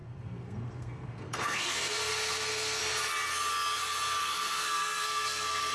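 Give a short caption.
About a dozen quick clicks and taps.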